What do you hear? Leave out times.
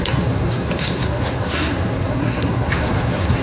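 A Parson Russell Terrier puppy playing with a knotted rope toy on a hardwood floor and towel: faint, scattered light clicks and taps of claws and toy.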